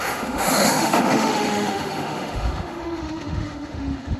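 Traxxas Maxx RC monster truck's brushless electric motor on 4S LiPo power whining as the truck drives off on wet pavement. A rushing burst comes about a second in, then the whine falls steadily in pitch.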